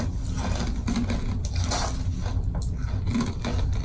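Two people chewing crunchy strawberry-flavoured Gouda cheese snack bites, making faint, irregular crunching.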